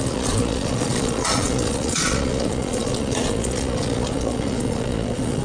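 A fork stirring and tossing dressed pasta salad in a metal pot: soft wet mixing noise, with two sharp clinks against the pot about one and a half seconds in and a lighter one a second later, over a faint steady hum.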